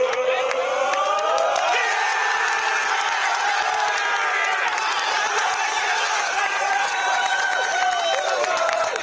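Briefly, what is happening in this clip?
Crowd of players and supporters cheering and shouting together, many voices at once.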